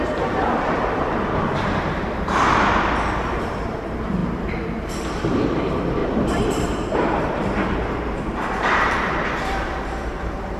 cathedral renovation, Torun Poland
sounds of the renovation work inside the cathedral